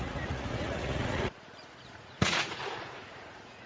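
Loud crowd and outdoor noise that cuts off suddenly about one and a half seconds in, then a single sharp firecracker bang about two and a half seconds in, with a short fading tail. The cracker is set off to scare the wild elephant away.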